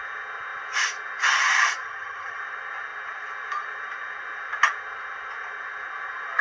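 Sound decoder of a Roco H0 Vectron model locomotive playing prototype sounds through its small speaker, with a steady hiss throughout. About a second in come a short air hiss and then a louder half-second hiss, after a click and a low thump near the start, and a few faint clicks follow: the locomotive's coupling sound over its running air compressor sound.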